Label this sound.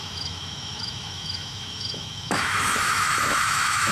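air cannon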